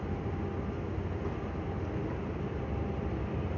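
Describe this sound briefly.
Steady low rumble of street traffic and running engines, with a faint hum and no single event standing out.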